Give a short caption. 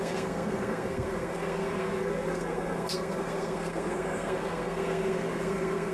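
A steady droning hum with a fixed pitch.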